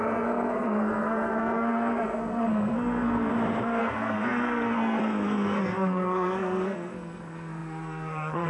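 Rally car engine driven hard through a bend, its note rising and dropping with each gear change as it passes close. It then fades as the car pulls away, with a short surge of revs near the end.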